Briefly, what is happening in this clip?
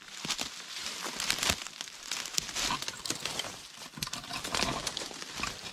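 Footsteps crunching through dry dead leaf litter and twigs while pushing through dense bare brush: a continuous, irregular crackling.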